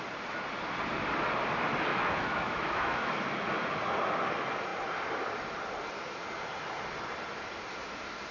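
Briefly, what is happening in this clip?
Airbus A350's Rolls-Royce Trent XWB turbofans at takeoff power.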